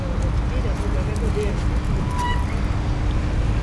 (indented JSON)
{
  "title": "Rue de lArmide, La Rochelle, France - Passerelle toute neuve & Confinement 2",
  "date": "2020-11-12 14:17:00",
  "description": "En début d'après midi, piétons, cyclistes et vélos circulent dans un calme remarquable lorsque la passerelle tout récemment refaite s'ouvre.....passent 2 catamarans, puis la passerelle se referme.... Belle écoute!\n4xDPA4022, cinela cosi et Rycotte, SD_MixPré6",
  "latitude": "46.15",
  "longitude": "-1.15",
  "altitude": "1",
  "timezone": "Europe/Paris"
}